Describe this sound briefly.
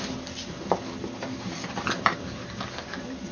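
Five-and-a-half-week-old Labrador puppy chewing and mouthing a knotted rope toy: quiet rustling with a few small clicks.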